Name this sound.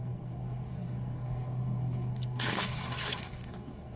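fish splash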